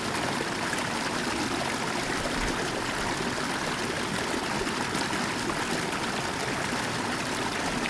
Pikes Peak Greenway Trail, Colorado Springs, CO, USA - Monument Creek Rapids
Water moving over rocks and submerged PVC pipe in a small waterfall in Monument Creek